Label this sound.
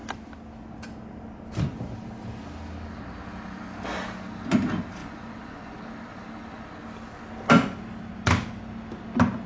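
hand tools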